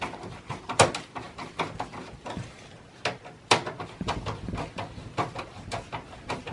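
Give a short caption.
Hand screwdriver driving a screw through the metal rear panel of a computer case into a rear system fan.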